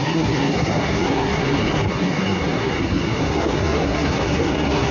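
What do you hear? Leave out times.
ScotRail Class 156 diesel multiple unit passing close by and running away down the line: a steady underfloor diesel engine drone with rail and wheel noise, and a faint high wheel squeal.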